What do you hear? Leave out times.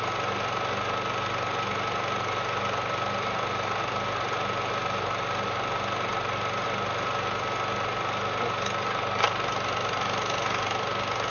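Steady, unchanging hum and hiss with a constant high whine on the soundtrack of an old silent film transfer.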